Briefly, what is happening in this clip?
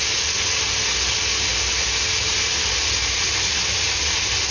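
Sliced bitter gourd with onion and tomato sizzling steadily in an uncovered frying pan: an even, unbroken hiss.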